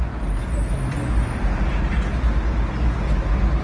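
City street traffic noise: a steady wash of vehicle sound with a deep, uneven rumble.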